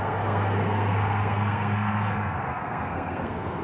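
Street traffic: a motor vehicle's low engine hum with tyre and road noise, the hum stopping about two and a half seconds in.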